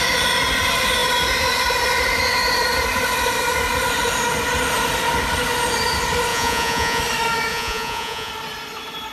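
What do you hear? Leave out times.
Thameslink Class 700 electric multiple unit running past at speed: wheel rumble under a steady high whine of several tones.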